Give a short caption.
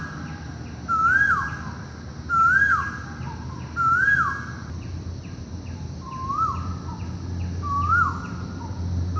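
Asian koel calling.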